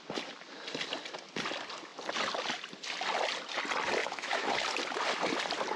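A person wading through a cold river, the water splashing and sloshing around the legs with each step, getting louder as it goes.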